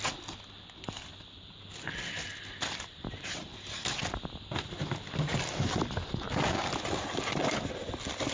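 Plastic zip-lock bags crinkling and rustling as hands rummage through a cardboard box, with irregular clicks and knocks of the bagged parts, louder in the second half.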